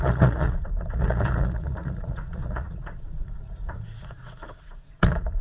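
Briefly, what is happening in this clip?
Fishing kayak on a cart, rolling over a grooved concrete boat ramp: a steady rumble with rapid clicking and rattling.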